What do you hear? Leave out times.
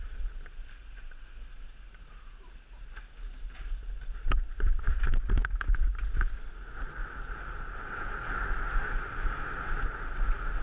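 Mountain bike descent heard from the rider's mounted camera.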